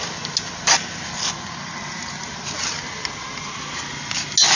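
Scattered metallic clicks and clinks of a spark plug spanner being fitted to a loader rickshaw engine's spark plug, with a quick run of louder clinks near the end.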